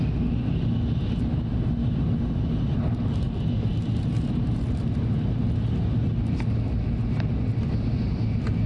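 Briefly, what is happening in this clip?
Tokaido Shinkansen train running at speed, heard from inside the passenger car: a steady low rumble with a faint high whine that drifts slightly in pitch.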